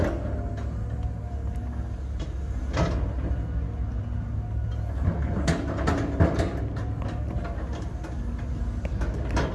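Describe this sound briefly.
Cat 320 hydraulic excavator working: its diesel engine runs steadily under a held hydraulic whine while the bucket scrapes and pushes soil and rock.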